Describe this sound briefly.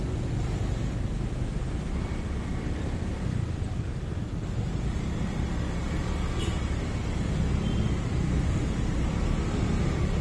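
Slow-moving traffic in a jam, heard from a motorcycle: a steady low engine rumble from the bike and the cars packed around it.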